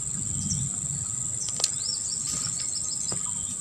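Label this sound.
insects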